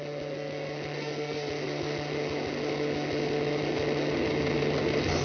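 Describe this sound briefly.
A steady engine drone growing gradually louder.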